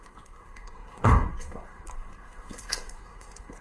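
Bottled water being drunk, with small liquid and swallowing sounds, and one sharp knock a little over a second in.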